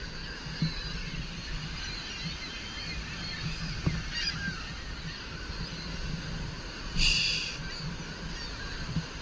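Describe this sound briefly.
Gulls calling over and over, short sharp cries scattered through the whole stretch.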